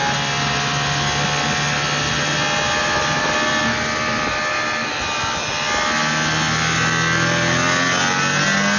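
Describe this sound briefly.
John Deere Liquidator 340 clone snowmobile's two-stroke engine revving.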